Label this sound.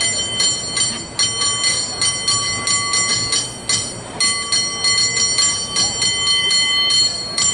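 cable car bell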